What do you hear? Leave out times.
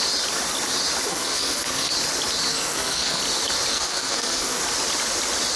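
Small forest waterfall spilling steadily into a pool, with cicadas calling over it in rapidly pulsing high trills that come and go.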